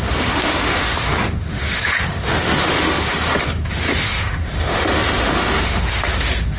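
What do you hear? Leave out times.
Hands repeatedly squeezing and pressing into a bowl of crumbled Bon Ami and cornstarch blocks, each squeeze a soft powdery crunch, with a few sharper crackles.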